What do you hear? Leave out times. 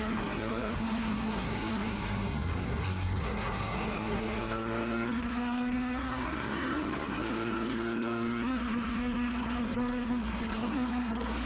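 BMW touring car's engine heard from inside the cockpit at racing speed, climbing in pitch through the revs and dropping at each gearshift, over and over as the car accelerates and slows through corners.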